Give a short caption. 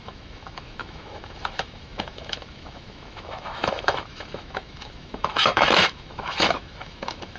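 Plastic eyeshadow compacts and palettes clicking and knocking against one another and against a plastic basket as they are handled and slotted into place.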